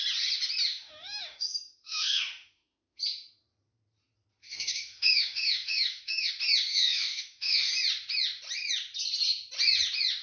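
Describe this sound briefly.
Many birds chirping and chattering busily and continuously, like an aviary full of small parrots.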